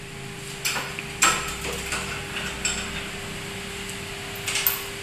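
Irregular metal clicks and knocks from the clamps and frame of a hydraulic butt fusion machine as HDPE pipe is set in it by hand, the loudest about a second in, over a steady hum.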